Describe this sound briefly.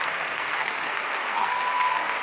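Theatre audience applauding steadily at a ballet curtain call, with a few brief calls from the crowd rising above the clapping now and then.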